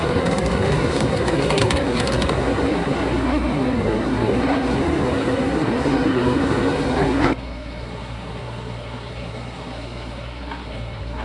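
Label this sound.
excavator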